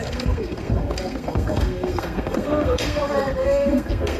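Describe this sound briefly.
Indistinct voices of several people talking and calling, with a low rumble of wind on the microphone and a few sharp clicks.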